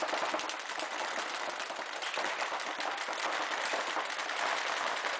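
Rapid, near-continuous fire from several reball markers shooting reusable rubber balls, echoing in a sports hall.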